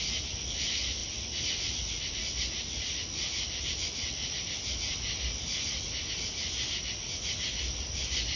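Late-summer night insect chorus: a steady, dense high-pitched trilling of crickets and katydids, with irregular clicks from a greater anglewing katydid calling.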